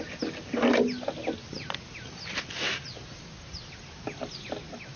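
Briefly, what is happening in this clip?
Chickens clucking with short, repeated high chirps, against scattered sharp clicks and taps from bamboo sticks and a plastic jar being handled.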